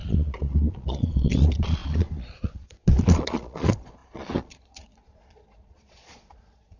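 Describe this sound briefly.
Plastic grocery bags rustling as they are lifted and set down in a car's trunk, coming in several separate bursts with short knocks between quiet stretches.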